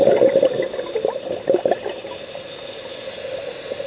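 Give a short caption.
Scuba diver's regulator breathing.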